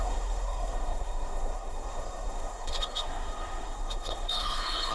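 Steady engine and airflow noise inside a single-engine Piper Arrow in the landing flare, with a few light clicks. Near the end a buzzing warning tone starts.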